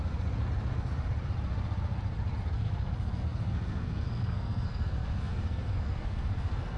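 Busy street ambience with a steady low rumble of motorcycle engines moving slowly through the lane. A short high chirp comes near the end.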